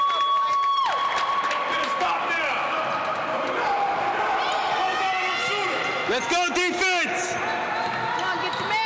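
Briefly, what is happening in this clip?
Sounds of basketball play on a hardwood gym floor: the ball bouncing and sneakers squealing, echoing in a large hall, with voices around the court.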